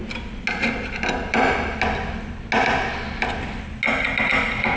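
Sharp metal clicks and knocks of a screwdriver working the screws of a door lock's steel back plate, mounted on a glass door. They come at irregular spacing, about a second apart at first, then several in quick succession about four seconds in.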